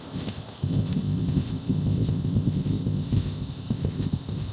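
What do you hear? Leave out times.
Footsteps on a grass lawn as someone walks, over steady insect chirping.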